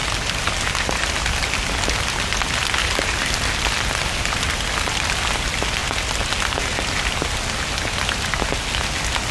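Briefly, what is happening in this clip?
Gentle rain falling steadily, a continuous hiss with many separate drop hits scattered through it.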